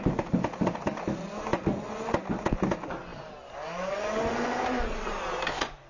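Nerf Rival Charger MXX-1200's motorized flywheels whirring up in pitch, then a fast string of sharp clacks as foam rounds are fired. The whir winds down, spins up again about three and a half seconds in, and cuts off abruptly near the end.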